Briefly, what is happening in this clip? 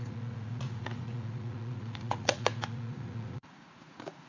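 A metal spoon clinks and scrapes against a plastic microwave cooking box as sliced onions are stirred in sauce, over a steady low hum.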